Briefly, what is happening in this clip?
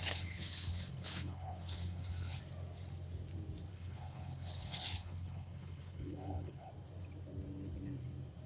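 Night-time insect chorus, a steady high-pitched trill with no break, with scattered rustles and footsteps through leafy undergrowth.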